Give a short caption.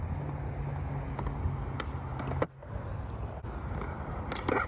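Skateboard wheels rolling on concrete with a steady low rumble, broken several times by sharp clacks of the board.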